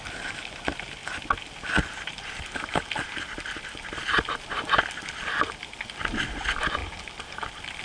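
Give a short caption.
Underwater sound picked up by a camera in its housing.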